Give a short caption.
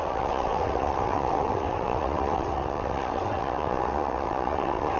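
Glasgow Subway train heard from inside the car as it runs through the tunnel: a steady, loud rumble of wheels on rails and running gear.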